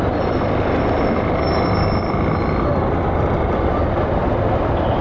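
Police motorcycle riding at a steady speed: engine running evenly, mixed with a steady rush of wind noise.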